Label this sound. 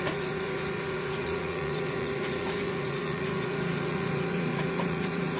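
machine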